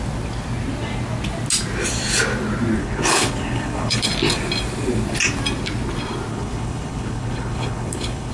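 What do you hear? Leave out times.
Close-up eating sounds: irregular wet clicks and smacks as fingers pull apart pieces of stewed beef, along with chewing.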